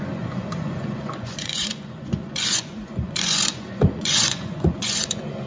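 Hand ratchet with a 14 mm socket backing out a bolt, its pawl clicking in about five short bursts on the return strokes, roughly one burst every second.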